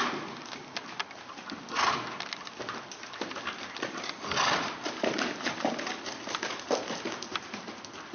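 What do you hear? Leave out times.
A cantering horse's hooves striking soft sand arena footing: faint, irregular muffled thuds, with a few short louder rushes of noise.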